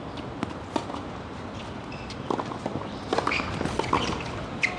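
Tennis ball impacts on a hard court: a series of sharp pops from ball bounces and racket strikes, one clear pop about a second in, a quick run of hits and bounces around three to four seconds in as the ball is played, and a loud pop near the end.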